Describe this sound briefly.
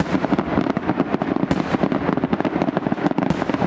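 Daytime aerial fireworks barrage: a dense, continuous crackle of exploding firecrackers and shells.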